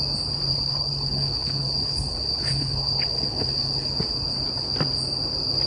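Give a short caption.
Night insects trilling in one continuous high-pitched tone, with a few faint scattered clicks.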